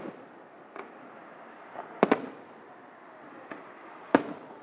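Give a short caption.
Aerial fireworks shells bursting.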